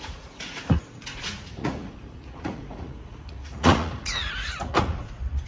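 A few separate knocks and clunks, such as things handled around a parked car. The loudest comes a little past three and a half seconds in.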